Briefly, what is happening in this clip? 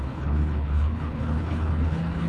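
Hydraulic excavator's diesel engine running with a steady low hum while it works a sand pile.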